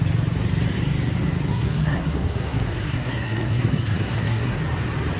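Motorbike and scooter traffic passing on a city street, with engines running under a steady low rumble.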